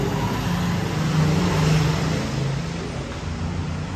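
A road vehicle passing outside: a steady engine hum with road noise that swells to a peak about halfway through and then fades.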